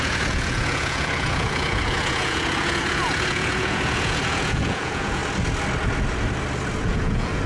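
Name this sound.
jet engine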